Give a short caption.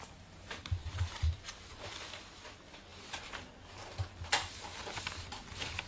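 Room ambience: scattered clicks, knocks and rustling.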